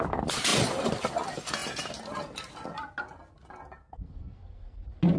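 A large glass bottle shattering as a heavy ball rolls into it, the crash loudest about half a second in, followed by shards clinking and scattering that fade out over the next couple of seconds. Two dull thuds near the end.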